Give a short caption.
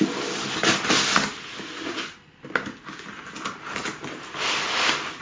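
Cardboard laptop box being opened and black foam packing inserts pulled out: rubbing and scraping of cardboard and foam.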